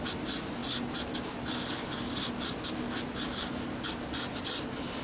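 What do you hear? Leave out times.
Steel nib of a circa-1955 Onoto De La Rue fountain pen scratching across paper in quick, irregular hatching strokes.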